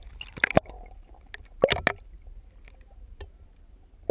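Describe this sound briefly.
Water sloshing and gurgling around a GoPro camera moved underwater.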